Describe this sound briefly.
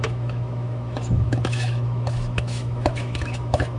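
A metal spoon scraping and clicking against a plastic tub as cottage cheese is scooped out into a mixing bowl.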